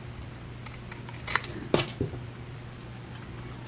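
Scissors snipping a small piece of black paper: a few faint, short snips, the clearest about one and a half and two seconds in.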